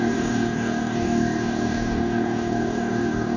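Airbrush hissing steadily as it sprays food colour onto a cake, over the steady hum of its small electric compressor. The hiss shifts about two seconds in.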